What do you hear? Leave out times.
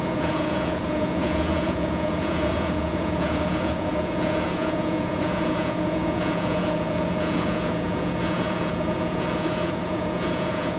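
Orbital welding system running through an automatic weld: a steady mechanical hum and hiss from the power supply and the enclosed weld head, with several constant tones.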